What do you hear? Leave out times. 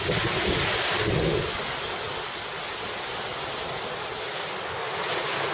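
Surf breaking and washing up the shore as a steady rush.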